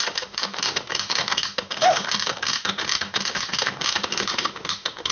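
Rapid, continuous plastic clicking and clattering from a toy horse-race playset as two toy horses run side by side along its tracks. It stops abruptly at the end.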